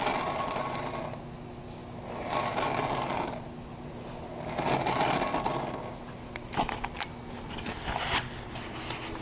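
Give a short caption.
Metal lathe turning a large cast-iron pulley slowly in a four-jaw chuck while it is checked with a dial indicator.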